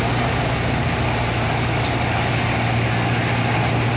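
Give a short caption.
Otokar Sultan bus's diesel engine running steadily on the move.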